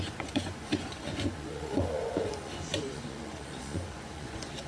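A thin stick stirring a mixture in a small container, making faint, uneven taps and scrapes against the sides.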